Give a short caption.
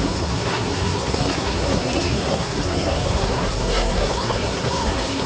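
Large pot of meat gravy and water boiling hard, a steady bubbling over a constant low rumble. The water has come back to a full boil, ready for the rice to go in.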